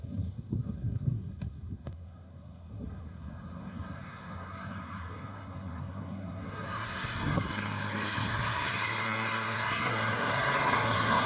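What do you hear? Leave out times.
Paramotor (powered paraglider) engine and propeller running at low power with some clicking and rustle.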